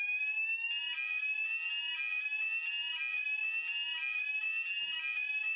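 Building fire alarm sounders set off by a test key in a manual call point during a weekly alarm test. They come on suddenly with a loud tone that sweeps upward and snaps back about once a second.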